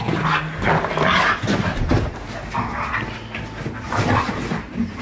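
Two dogs play-fighting at close quarters, making play vocalisations and scuffling.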